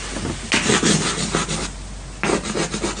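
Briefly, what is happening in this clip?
Chalk writing on a blackboard.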